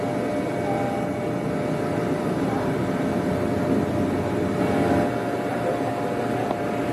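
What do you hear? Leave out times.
Steady mechanical engine drone with a constant faint whine over it, running without change.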